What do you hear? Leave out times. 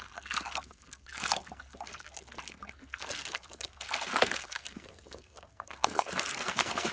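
Water splashing and sloshing in irregular surges as a mud-caked toy school bus is dunked and swished about by hand to wash the mud off.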